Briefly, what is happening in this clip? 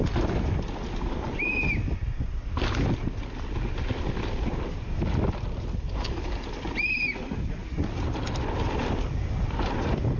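Downhill mountain bike ridden fast over rough ground: wind rushing over the microphone, the bike rattling and knocking over roots and rocks, and a few brief high squeals from the brakes.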